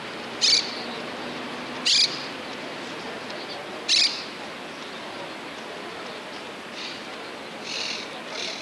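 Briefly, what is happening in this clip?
Birds calling in short high chirps.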